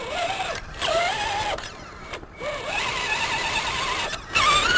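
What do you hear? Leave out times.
Electric motor and gearbox of a scale RC crawler truck whining as it is driven through mud. The pitch rises and falls with the throttle, in stop-start bursts with short breaks between them.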